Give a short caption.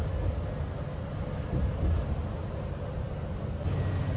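Steady drone of a BS6 bus's engine and tyres on the highway, heard from inside the driver's cab while driving.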